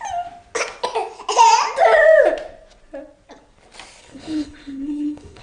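A baby and a young child laughing in short bursts of giggles, loudest about two seconds in, then a drawn-out low babble in the last second and a half.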